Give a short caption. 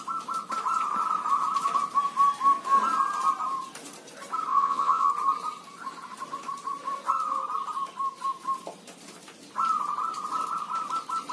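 Caged zebra doves singing: rapid, trilled cooing phrases, one after another, answering each other.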